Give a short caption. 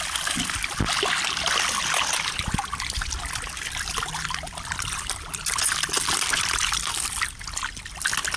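A crowd of catfish splashing and thrashing in the shallows while feeding: a continuous wet splashing full of small slaps, swelling louder several times.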